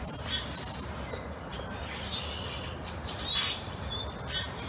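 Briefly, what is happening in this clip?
A flock of blackbirds calling from the treetops in many short, scattered chirps.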